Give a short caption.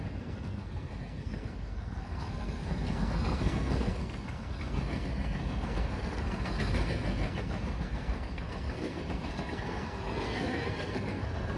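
Train rolling past close by: a steady rumble of steel wheels on rail from the passing cars.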